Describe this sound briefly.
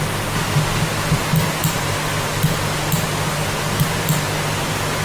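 Computer mouse clicking: a dozen or so single clicks at irregular intervals, selecting vertices one at a time, faint over a low steady hum.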